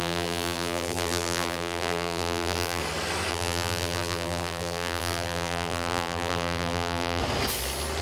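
Several school bus engines running and revving, their pitch shifting up and down a few times over a constant loud din.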